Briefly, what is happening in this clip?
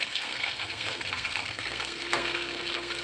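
Crispy-coated chicken pieces frying in hot oil in a wok, with a steady crackling sizzle.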